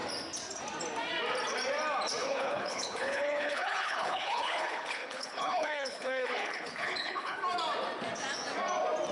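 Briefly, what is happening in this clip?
Game sounds of indoor basketball: the ball bouncing on the hardwood floor amid players' and spectators' voices and shouts, echoing in a large gym.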